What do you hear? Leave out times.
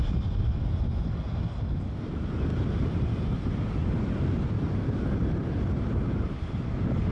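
Steady low rumble from the CFM56 jet engines of a Boeing 737-800 airliner in flight, with a few brief dips in level.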